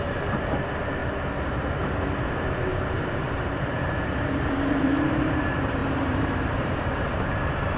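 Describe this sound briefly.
Kobelco SK200 hydraulic excavator's diesel engine running steadily while it works the arm and bucket, with brief steady tones coming and going over the engine noise.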